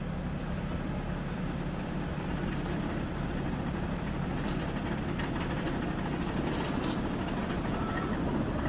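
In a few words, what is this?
excavator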